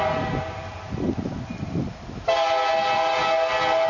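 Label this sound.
train horn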